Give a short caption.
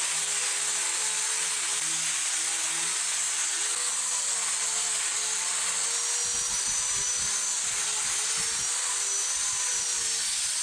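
Electric woodworking power tool cutting wood, its motor pitch wavering under load.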